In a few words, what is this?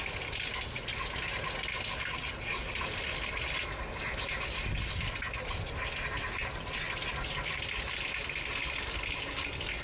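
water tap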